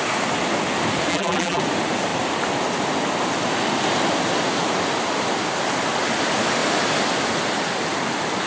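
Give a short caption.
Ocean surf breaking and washing up a sandy beach.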